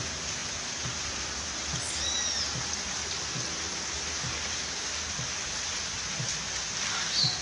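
Steady rain falling on trees and a bare dirt yard. A bird gives a short call about two seconds in and another brief chirp near the end.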